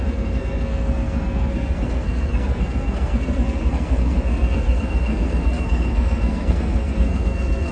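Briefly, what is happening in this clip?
A Class 58 and a Class 20 diesel-electric locomotive, double-headed, running with a low engine drone that grows steadily louder.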